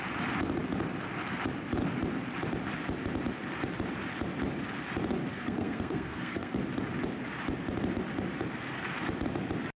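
Aerial fireworks going off in a rapid, continuous barrage of bangs and crackling pops, cutting off suddenly near the end.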